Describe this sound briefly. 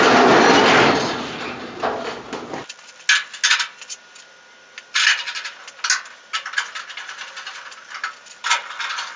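Irregular light metallic clinks and clicks of small parts being handled while a pickup's tail light housing and lens are fitted by hand.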